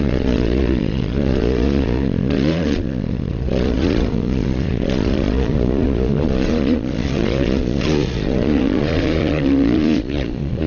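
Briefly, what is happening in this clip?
Kawasaki motocross bike's engine revving hard and falling off again and again as the rider accelerates and brakes around the track, heard from the rider's helmet with wind rush.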